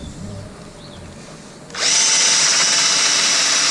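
Bosch cordless drill with a wire wheel brush spinning up about halfway in and running steadily with a high whine and scratching hiss, wire-brushing rust off a removed motorcycle foot lever.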